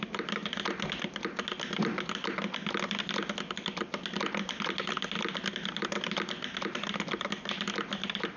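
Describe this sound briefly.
Rapid, continuous typing on a UTD 360C custom mechanical keyboard with Alpaca V2 linear switches, lubed and filmed, on an aluminium plate with no foam, under GMK keycaps. Dense clacking keystrokes with a couple of short pauses.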